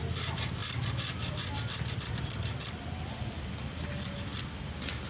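A quick, even run of scratching strokes by hand that stops about three seconds in.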